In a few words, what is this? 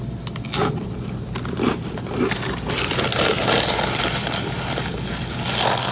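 paper napkin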